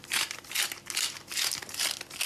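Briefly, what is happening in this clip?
Hand-held glass-bottle pepper grinder being twisted, grinding black peppercorns.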